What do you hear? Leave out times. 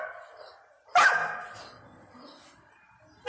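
Young golden retriever barking in protest at being made to wait for its food.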